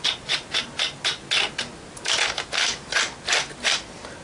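A 3D-printed plastic knob being screwed onto its shaft on a printed watch frame, clicking as it is turned: about fifteen sharp clicks, roughly four a second, stopping near the end.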